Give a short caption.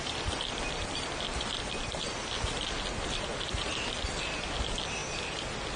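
Steady rush of a river running high and fast in flood, with many short high-pitched chirps scattered irregularly over it.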